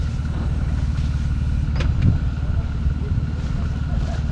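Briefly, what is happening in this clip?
Jeep Wrangler engine running low and steady as it crawls over a rocky trail, with a few sharp clicks of stones under the tyres, about three in all.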